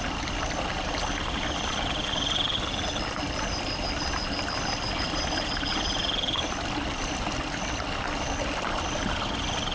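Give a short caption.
Night-time animal chorus.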